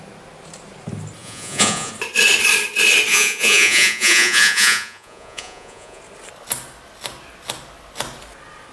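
Hand saw cutting through a thin wooden board clamped in a vise: a quick run of rasping back-and-forth strokes, about three a second, lasting about three seconds. A few light clicks follow.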